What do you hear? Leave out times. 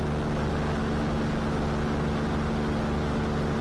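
Quicksilver Sport 2S ultralight's engine and propeller running at a steady cruise setting, a loud, even drone that neither rises nor falls.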